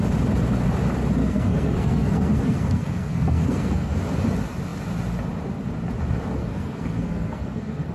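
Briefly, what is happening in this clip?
Jeep Wrangler engine running as it drives through a flooded, ice-covered track, with water sloshing and ice breaking under the tyres and a few sharp knocks.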